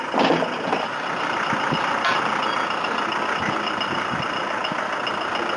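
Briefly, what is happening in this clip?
Land Rover Defender running at low speed while pushing snow with a front-mounted steel snowplough: a steady, noisy mix of engine and plough on snow.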